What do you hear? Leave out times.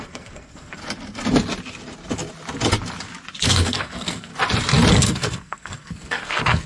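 Rustling and scraping as a nylon inflatable sleeping pad and its groundsheet are handled and shifted over gravel, in irregular strokes.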